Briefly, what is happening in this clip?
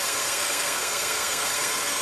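16mm film projector running: a steady mechanical hum with a hiss that holds unchanged throughout.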